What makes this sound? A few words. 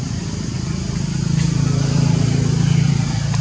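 vehicle engine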